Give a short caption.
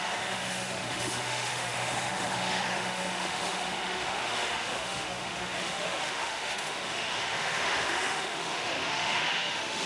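Twin piston-engine Cessna 402 taxiing close by, engines and propellers running with a steady drone.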